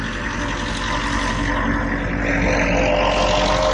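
A motor engine's steady drone, growing louder about two and a half seconds in.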